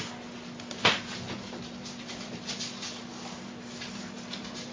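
Small paper planner stickers being laid and pressed onto a planner page with the fingertips: a light click just at the start and a louder one about a second in, then soft scratchy rustling of paper. A faint steady hum sits underneath.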